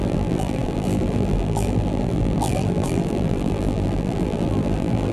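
Airbus A320 cabin noise during the approach: the steady rumble of the jet engines and rushing air, heard from a window seat over the wing. A few faint short clicks stand out in the first half.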